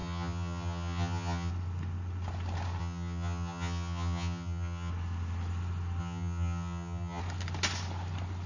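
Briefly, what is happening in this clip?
Caterpillar tracked excavator's diesel engine running steadily while its arm and bucket tear into the wooden barn.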